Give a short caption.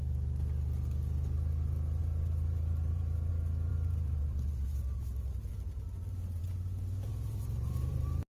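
Side-by-side UTV engine running under way, heard from the cab: a steady low drone with a faint whine that rises and falls with the throttle.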